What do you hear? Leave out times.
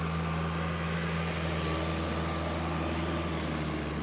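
Diesel tractor engine running under load as the cage-wheeled tractor puddles a flooded paddy field.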